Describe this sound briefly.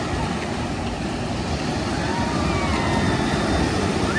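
Sea surf washing up onto a sandy beach: a steady rush of breaking and receding waves.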